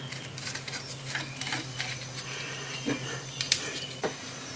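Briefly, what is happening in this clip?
Scattered light metallic clicks and taps of wire terminals, washers and nuts being fitted onto the terminal posts of a golf cart starter generator, over a faint steady low hum.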